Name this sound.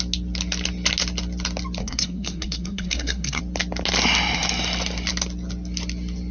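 card pack wrapper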